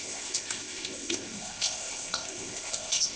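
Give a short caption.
Golgappa puris frying in hot oil on low flame: a steady sizzle.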